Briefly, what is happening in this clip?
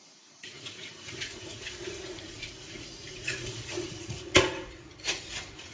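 Water sounds.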